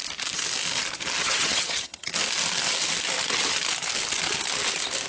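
Thin clear plastic wrapping crinkling as it is pulled off a rolled canvas by hand: a dense crackle with a short break about one and a half seconds in.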